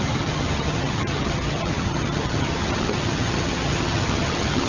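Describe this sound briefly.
Steady rushing of flowing water, with no distinct events.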